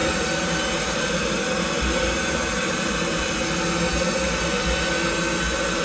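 Hutt DDC55 window-cleaning robot's suction fan running, a steady, even hiss with a faint constant hum, holding the robot to the glass as it wipes with damp cloth pads.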